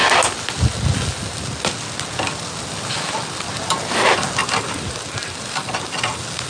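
Meat sizzling on a barbecue grill, with several sharp clicks of metal tongs as the pieces are turned.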